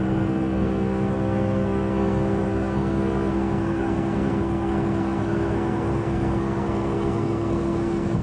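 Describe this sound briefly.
Speedboat's outboard motor running hard under tow load.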